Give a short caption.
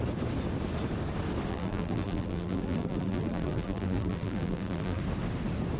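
Steady road and wind noise of a car driving: a constant low rumble of tyres and rushing air that holds even throughout, with no separate knocks or tones.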